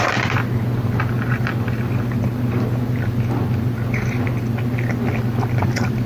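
A cat eating crunchy Temptations cat treats, with faint, scattered crunches as she chews. A brief, louder rattle and scrape at the start as her paw drags treats off the plate.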